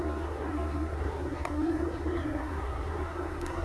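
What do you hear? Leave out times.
Airbus A300-600ST Beluga's General Electric CF6-80C2 turbofan engines at taxi idle: a steady distant hum with two held tones over a low rumble. Birds chirp faintly over it a few times.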